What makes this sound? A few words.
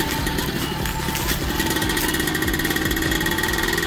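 paramotor engine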